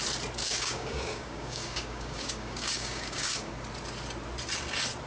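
Butter knife spreading butter on toast: a handful of short, faint scraping strokes.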